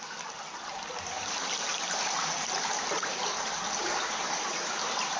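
Running and splashing water in a partly flooded cave passage, growing louder over the first couple of seconds and then holding steady.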